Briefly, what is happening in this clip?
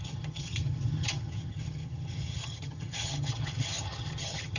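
Soft rustling and rubbing as hands press and smooth a glued fabric strip onto a hardback book cover, over a low steady hum.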